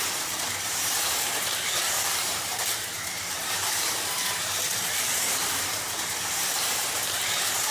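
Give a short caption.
Scalextric Ginetta G60-LT-P1 1:32 slot car lapping a plastic track: a steady motor whine and the hiss of its pickup braids and tyres on the track, swelling and fading as the car comes nearer and goes away.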